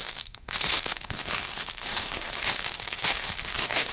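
Clear plastic packaging bag crinkling and rustling as it is handled and pulled open by hand to unwrap a foam squishy toy, with a brief break about half a second in.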